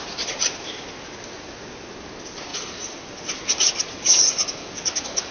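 Felt-tip marker strokes scratching faintly on paper: a few short strokes about half a second in, then a quick run of strokes from about three and a half seconds on.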